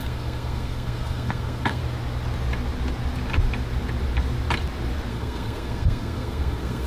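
A few light clicks and taps from small metal tonearm parts being handled at a workbench, with a soft thump about five and a half seconds in, over a steady low hum.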